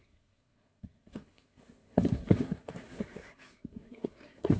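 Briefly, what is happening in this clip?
A pet inside a cardboard box knocking and thumping against the cardboard as it paws out through a slot.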